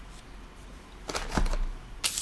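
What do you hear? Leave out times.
Trading cards and a foil card pack being handled on a tabletop.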